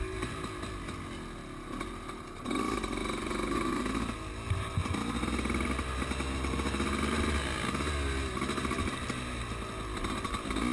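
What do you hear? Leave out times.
Dirt bike engine revving up and dropping back again and again as it is ridden around a dirt track, with wind noise and a few sharp knocks from bumps.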